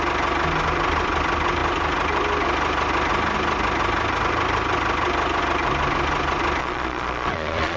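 Tractor engine running steadily with a fast, even, knocking chug, cutting off suddenly near the end.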